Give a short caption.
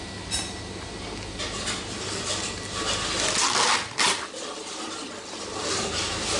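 Plastic food packaging being handled: a black plastic microwavable meal tray clicking and knocking, with crinkling from its plastic film lid and wrapper. A few louder knocks stand out.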